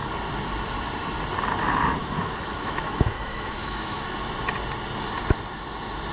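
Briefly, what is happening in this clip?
Compressed-air paint spray gun hissing steadily as clear coat is sprayed.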